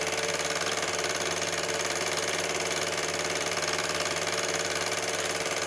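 Diesel engine of a large crawler crane running steadily at a constant speed, an even hum that does not change.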